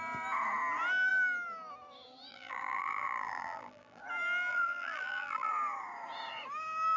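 Kittens yowling while play-fighting: three long, wavering cat calls with short breaks between them.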